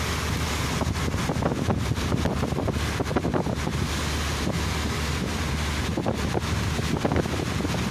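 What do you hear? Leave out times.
Steady road noise of a car driving on a highway.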